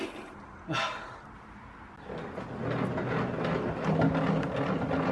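Two short sharp knocks, then from about two seconds in a Ryobi benchtop thickness planer running together with the shop vac that collects its chips, growing louder.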